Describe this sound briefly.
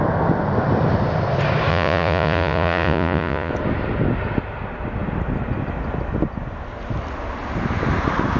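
Two Rolls-Royce Trent 1000 turbofans of a Boeing 787-8 at takeoff power as the airliner rolls past, lifts off and climbs away.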